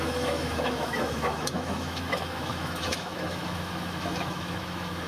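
Kobelco hydraulic excavator's diesel engine running under load as it swings and dumps a bucket of soil into a dump truck's steel bed. The engine note shifts a couple of times, and a few sharp knocks of clods striking the bed come in the middle.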